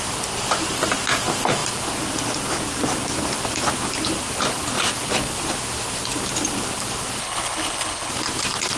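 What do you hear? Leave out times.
Light, irregular clicks and ticks of engine-mount screws being started by hand and turned with a small screwdriver in a metal chassis plate.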